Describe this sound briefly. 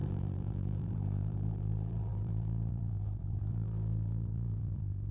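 2006 Ducati Monster 620's air-cooled L-twin engine running at steady road speed under the rider.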